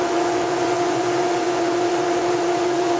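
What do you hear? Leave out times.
Powder-coating spray booth running: the extraction fan's steady drone with a constant low two-note hum, under the hiss of air and powder from the electrostatic spray gun.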